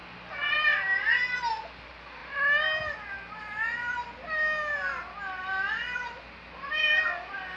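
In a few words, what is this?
cat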